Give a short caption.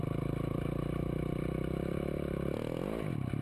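Off-road vehicle engine heard on board while riding a dirt trail, steadily loud, its pitch climbing in long sweeps and dropping back several times as the rider accelerates and shifts or lifts off the throttle.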